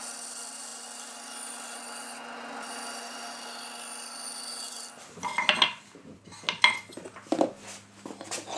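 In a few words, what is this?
woodworking hand tool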